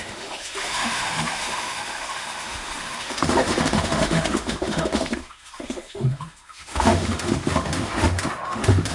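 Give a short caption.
Lever-flush toilet cistern flushing with its water supply shut off at the isolation valve.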